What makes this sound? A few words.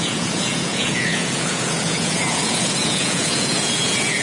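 outdoor ambience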